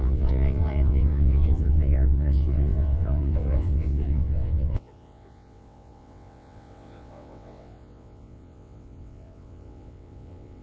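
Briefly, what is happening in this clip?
Jet airliner cabin noise during landing.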